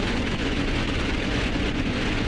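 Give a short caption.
Loud, steady roar of rushing air and turbofan engines inside a C-17 Globemaster III's cargo hold, its rear ramp open in flight, with a low hum running through the noise.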